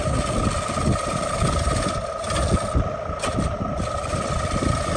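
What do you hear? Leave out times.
Electric wood lathe running with a steady hum while a hand-held gouge cuts the spinning wooden bowl, making a hiss of shavings in several bursts.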